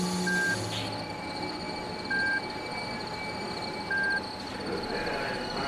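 Hospital bedside patient monitor beeping: a short high beep about every two seconds, four in all, over a faint steady high background tone.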